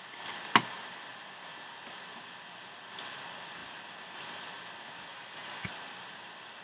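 Scattered sharp clicks from a computer mouse and keyboard being worked, the loudest about half a second in and about five smaller ones after, over a steady hiss.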